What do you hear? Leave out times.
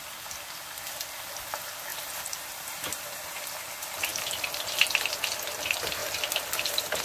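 Eggplant slices frying in hot oil in a wok.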